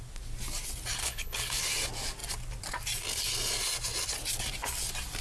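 Paper rustling and crackling as cards are handled and a page of a handmade paper journal is turned, with a few sharp little ticks of paper against paper.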